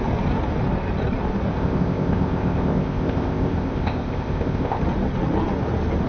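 Motorcycle engine running at a steady cruise, with a constant low rumble of wind and road noise from the moving bike.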